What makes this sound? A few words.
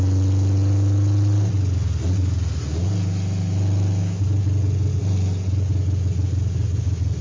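jeep engine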